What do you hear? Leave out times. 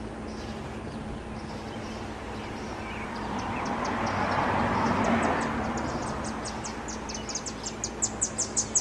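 Federal Signal STL-10 siren coasting down slowly after its blast, a faint steady low hum, its rotor spinning freely on bearings the uploader reckons must be very clean.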